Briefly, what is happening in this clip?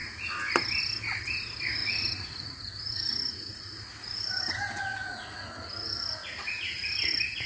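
Wild chicken calling in short, quick repeated notes among other birdsong.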